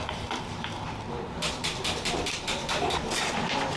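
Small metallic clicks, taps and brief scraping rattles of hands working on a mountain bike's rear derailleur and shift cable, with a short rising squeak at the very end.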